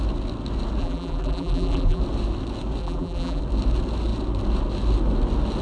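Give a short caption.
Car driving through typhoon winds and rain: a steady, heavy road rumble mixed with wind noise.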